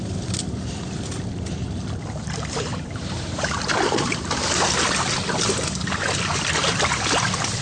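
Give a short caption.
A retrieving dog splashing and pushing through shallow marsh water and reeds as it brings a shot duck back, with water dripping and stems rustling.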